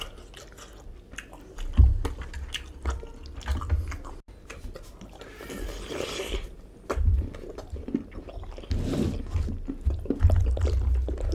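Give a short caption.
Close-up eating sounds: wet chewing and lip smacking of spicy fish curry eaten by hand, with fingers squelching through the gravy. Many small clicks and a few dull thumps are scattered throughout.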